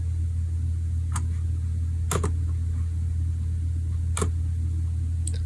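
Four sharp clicks on a laptop, spread unevenly over a few seconds, the middle two the loudest, over a steady low hum.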